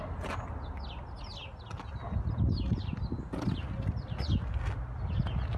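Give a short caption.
Small birds chirping in quick, short falling notes throughout, over a faint low background rumble, with a few soft footsteps on tarmac.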